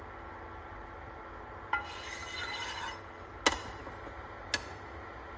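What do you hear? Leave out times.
Wooden spatula knocking and scraping in a nonstick frying pan.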